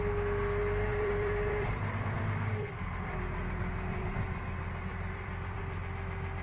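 McCormick G 135 Max tractor engine running, heard from inside the cab, with a steady whine over it while the rear reversible plough is raised out of the ground. About one and a half to two and a half seconds in, the engine sound eases and the whine drops a little in pitch.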